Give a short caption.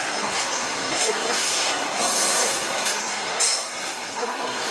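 Korail 351000-series Bundang Line electric multiple unit rolling past close by: steady wheel and running noise with clacks over rail joints.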